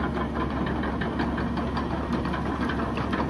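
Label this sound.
excavator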